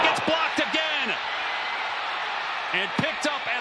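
Stadium crowd noise swelling as a punt is blocked, with short excited voices breaking through about half a second in and again near the end.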